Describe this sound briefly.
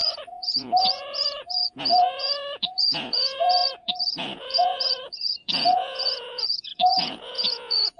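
Recorded calls of greater painted-snipe and rail mixed together as a hunting lure, repeating without a break.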